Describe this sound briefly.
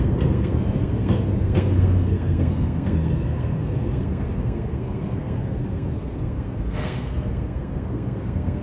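New York City Subway R142-series train running on the elevated Jerome Avenue Line.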